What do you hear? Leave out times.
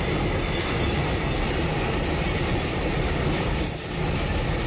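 Indian Railways goods train of open-top steel box wagons rolling past close by: a steady, loud rumble and rattle of wheels on the rails, with brief high-pitched wheel squeals a few times.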